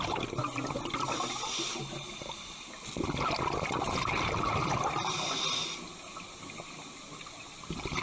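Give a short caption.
Scuba regulator breathing heard underwater: each exhaled breath is a bubbling rush of bubbles.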